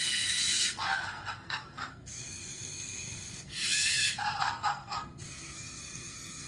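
Lego Mindstorms EV3RSTORM robot's servo motors whining through their plastic gear trains as the robot drives and turns under its own program. The motors start and stop in bursts: loud whines that rise in pitch as a motor spins up, choppy stop-start pulses, and quieter steady stretches.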